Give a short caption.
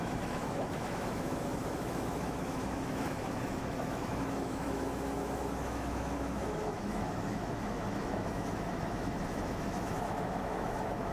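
1996 Nova Bus RTS-06's Detroit Diesel Series 50 four-cylinder diesel engine and Allison VR-731 transmission running, heard from on board the bus.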